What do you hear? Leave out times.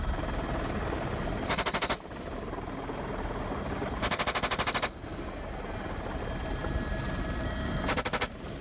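Three short bursts of automatic fire from a door-mounted M249 SAW light machine gun.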